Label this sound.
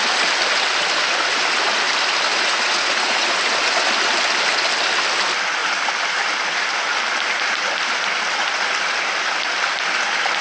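stream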